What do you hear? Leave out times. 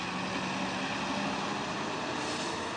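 Fire trucks on an emergency run. First a fire engine's diesel engine revs as it pulls out.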